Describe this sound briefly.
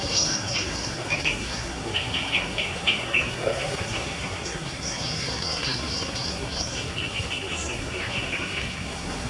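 Small birds chirping in quick runs of high notes throughout.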